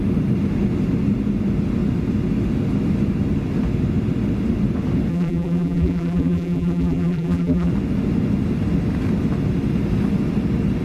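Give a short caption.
Steady cabin noise inside a Boeing 737-800 on approach to landing: a constant low rush of airflow and the CFM56-7B jet engines, heard from a window seat over the wing.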